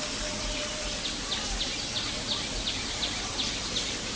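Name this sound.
animal call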